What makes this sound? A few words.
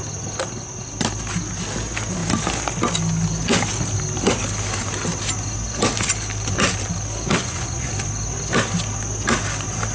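chopping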